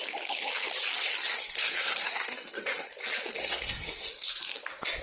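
Rain falling with water dripping and splashing, a steady hiss dotted with small drips.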